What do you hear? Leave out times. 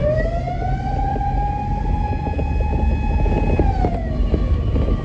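Japanese fire vehicle's siren wailing in long cycles.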